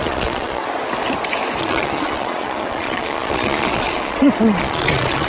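Oars pulling through river water as an inflatable raft is rowed, over the steady rush of the current along the boat, with faint knocks from the oar mounts. About four seconds in come two brief, loud, pitched sounds, each falling slightly in pitch.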